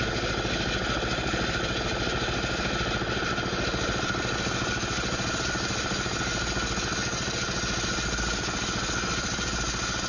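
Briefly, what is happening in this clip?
A small boat's engine running steadily and loudly, with a steady high whine over it.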